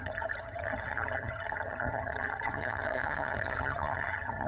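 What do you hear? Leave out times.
Water splashing and lapping against the hull of a small rowboat under way on a choppy lake, with wind buffeting the microphone and a few brief knocks.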